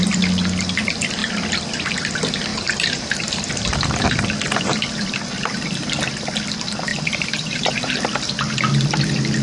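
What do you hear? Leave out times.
Ceramic cat drinking fountain running: water trickling and splashing steadily, with many small irregular drips and a low, wavering hum underneath.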